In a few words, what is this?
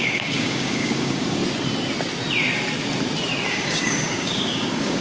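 bird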